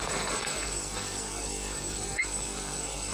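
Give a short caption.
Steady electrical hum and hiss from an osprey nest camera's microphone.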